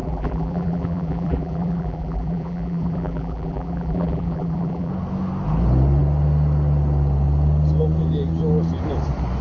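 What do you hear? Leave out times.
1953 MG TD Mark II's four-cylinder engine pulling the car along the road, heard from the open cockpit together with exhaust and road noise.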